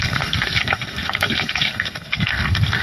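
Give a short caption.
Pieces of rohu fish deep-frying in hot oil in a wok over a wood fire: a steady sizzle full of small, quick crackles and pops.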